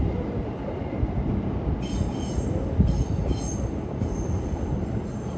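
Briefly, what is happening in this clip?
Electric train running through a station.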